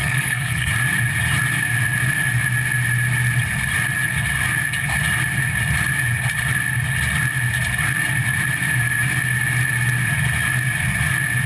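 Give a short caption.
Supercharged drag-race engine of a Chevy LUV pickup running steadily at low speed, a loud, even rumble heard from inside the cab.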